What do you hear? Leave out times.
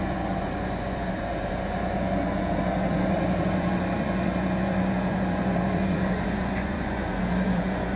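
Heavy-haul truck engine running steadily under load, a low steady hum that grows gradually louder as the rig draws nearer.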